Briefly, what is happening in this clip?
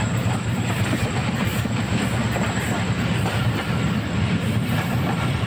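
Diesel-hauled passenger express passing close by at speed without stopping.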